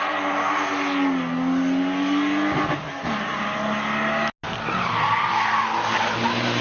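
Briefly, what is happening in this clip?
Rally cars driven hard on a tarmac stage one after another, engines revving with the pitch climbing and dropping through gear changes, and tyres squealing through the corners.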